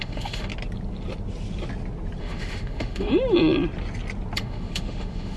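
Chewing a crunchy breaded jalapeño cheese popper, with scattered crisp clicks from the breading and a short hummed "mm" about three and a half seconds in, over a steady low hum.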